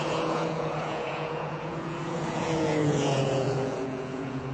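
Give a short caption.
Alfa Romeo track-day cars passing one after another at speed, three loud pass-bys, each engine note dropping in pitch as the car goes by, with a quieter engine note from the track in between.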